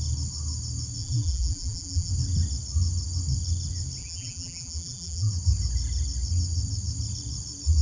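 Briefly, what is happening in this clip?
Insects chirring without a break in a high, rapidly pulsing drone, over intermittent low rumbles.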